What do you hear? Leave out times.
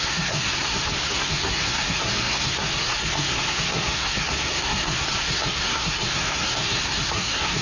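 Model twin-cylinder overcrank engine running on compressed air.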